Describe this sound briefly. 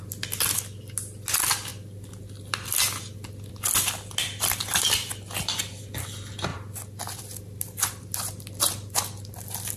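Slime and clay squeezed, folded and stretched by hand, giving irregular sharp sticky clicks and pops.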